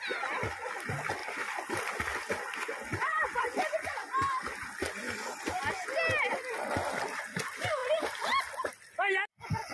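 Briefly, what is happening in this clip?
Swimmers splashing in open lake water, with arms and legs repeatedly slapping and churning the surface, over a steady mix of distant voices and children's shouts.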